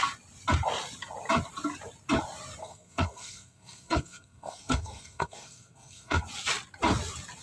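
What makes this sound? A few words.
hoe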